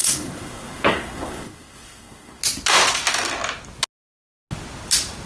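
A small LEGO Technic gun snapping as it fires three times. Each shot is followed a moment later by a knock as the projectile hits, with a few small clattering pieces after it.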